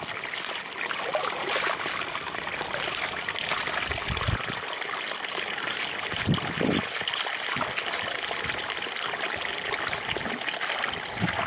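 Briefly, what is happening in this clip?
Shallow water splashing and trickling as a small triangular hand net and hands are worked through a flooded rice field, with many small splashes throughout.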